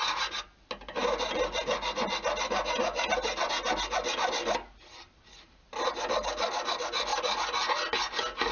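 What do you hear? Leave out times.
Flat hand file rasping back and forth across the aluminium crankcase half of a two-stroke dirt bike, knocking down a high spot left by a weld repair. Steady filing strokes, broken by about six short pauses.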